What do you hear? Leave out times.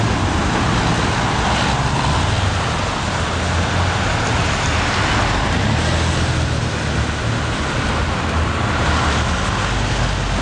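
City street traffic.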